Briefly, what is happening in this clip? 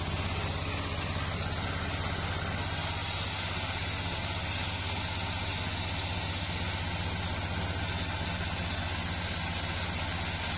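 Band sawmill running steadily with a constant low hum as a sengon board is fed through its blade.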